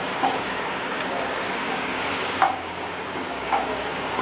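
Garlic frying in a little oil in a nonstick frying pan, a steady sizzle, while a spatula stirs it and knocks against the pan about four times.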